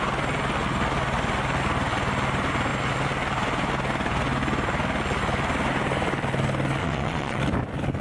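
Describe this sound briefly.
Helicopter running on the ground close by: a steady low rotor hum with a thin high turbine whine.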